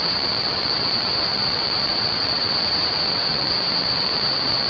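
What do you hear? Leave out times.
Steady, high-pitched chorus of autumn night insects, crickets, over a soft background hiss.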